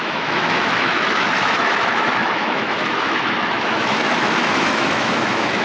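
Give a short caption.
City street ambience.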